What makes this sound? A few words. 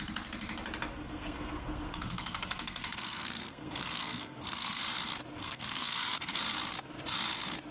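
wood lathe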